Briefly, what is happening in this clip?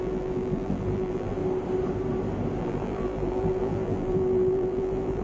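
Moving train heard from on board: a steady loud rumble of the running carriage with a constant droning hum.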